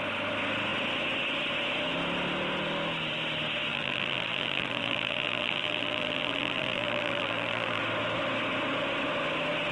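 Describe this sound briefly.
Motorcycle engine pulling uphill, its pitch rising and falling again and again as the rider accelerates, shifts and eases off for the bends. A heavy rush of wind noise on the microphone runs under it.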